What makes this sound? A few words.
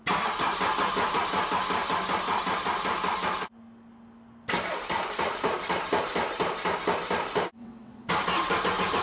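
car starter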